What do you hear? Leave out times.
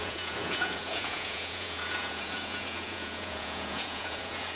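Factory machinery on a steel gas-cylinder production line running with a steady hum, a whine that comes and goes a few times, and scattered knocks and clatter of metal parts.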